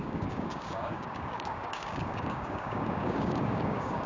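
Welsh Cob's hooves stepping on gravel in an irregular series of footfalls.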